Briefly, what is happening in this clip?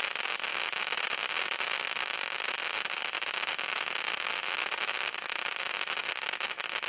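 Bright Star BS5602 Ice Fountain firework burning, a steady hiss of spraying sparks with a dense fine crackle through it.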